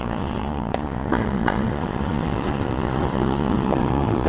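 City street noise: a steady traffic rumble with a low hum, broken by three sharp clicks between one and two seconds in.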